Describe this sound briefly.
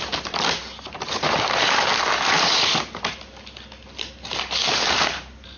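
Brown paper takeaway bag rustling and crinkling as it is unfolded and opened by hand, in several bursts.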